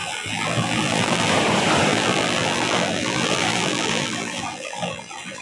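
Sea waves surging in and breaking against rocks, swelling about half a second in and washing back out after about four seconds.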